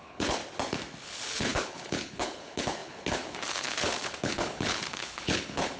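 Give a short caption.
Backyard aerial fireworks bursting overhead in quick succession.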